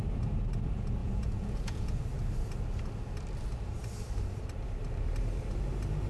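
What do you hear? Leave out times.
Steady low rumble of road and tyre noise inside the cabin of a Mercedes 220d 4MATIC driving on a snow-covered road.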